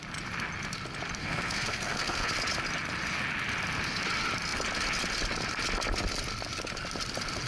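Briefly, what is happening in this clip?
Mountain bike descending loose dirt and gravel singletrack: wind rushing over the camera's microphone and tyres crunching on the trail, with scattered clicks and rattles from the bike.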